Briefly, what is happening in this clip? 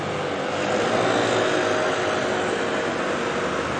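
City street traffic noise.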